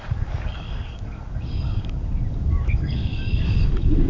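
Birds calling from the marsh: three short, high calls about a second apart, the last one the longest, with a faint wavering call between them. Underneath runs a low rumble that grows louder toward the end.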